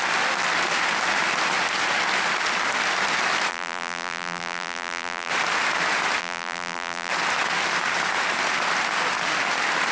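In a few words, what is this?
audience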